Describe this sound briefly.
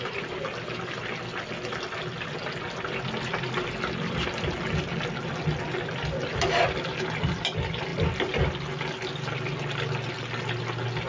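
A pan of bulanglang vegetable soup bubbling on a gas burner, a steady watery bubbling.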